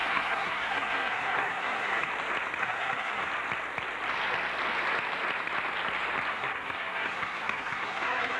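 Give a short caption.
Audience applauding steadily.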